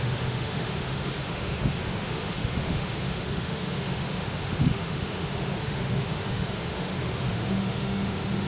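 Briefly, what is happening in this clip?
Steady wind noise on the microphone.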